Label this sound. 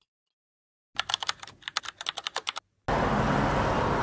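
car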